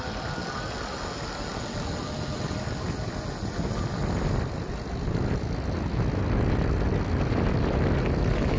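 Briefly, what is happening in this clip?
Bicycle being ridden on an asphalt road: tyre rumble and wind buffeting the microphone.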